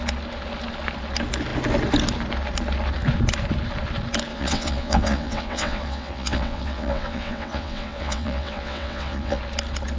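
Mountain bike rolling over a rocky gravel road: the tyres crunch and the bike rattles with scattered sharp clicks, over a steady hum and a low wind rumble on the microphone.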